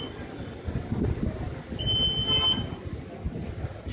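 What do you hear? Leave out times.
Walk-through security metal detector beeping.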